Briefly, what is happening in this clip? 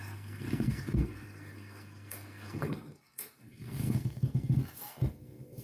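Front-loading washing machine tumbling a wash load of backpacks: the drum motor hums and water sloshes.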